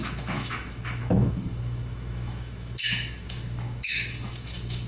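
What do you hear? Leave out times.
A ball thumps and clicks across a hardwood floor.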